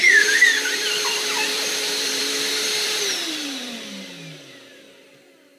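Dyson cordless handheld vacuum cleaner switched on with a steady high-pitched motor whine, then released about three seconds in, its motor winding down with a falling pitch and fading out. A child's brief high squeals sound over it in the first second or so.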